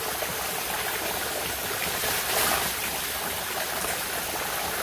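Steady, even hiss of outdoor background ambience, with no distinct sound standing out.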